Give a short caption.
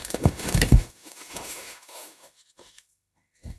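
A cardboard shipping box being opened by hand, with a loose paper sheet lifted off and the flaps pulled open.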